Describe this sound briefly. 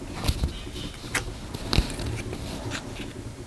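Scissors snipping through strips of patterned paper: a few faint, separate cuts over quiet room tone.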